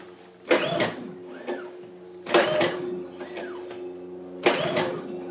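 Honda EU2200i inverter generator's recoil starter yanked three times, about two seconds apart, each pull a sharp whirring turn-over of its single-cylinder engine that rises and falls in pitch. The engine has the choke on and does not catch, as the fresh fuel has not yet reached the carburettor on this first start.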